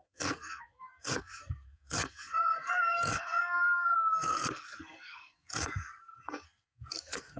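Knife blade chopping a red onion on a wooden board, sharp knocks about once a second. A rooster crows once in the background, one long call about halfway through.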